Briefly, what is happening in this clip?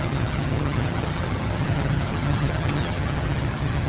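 Uneven low rumble of wind buffeting the microphone over the running of a motor yacht under way, with engine drone and water along the hull mixed together. No single event stands out.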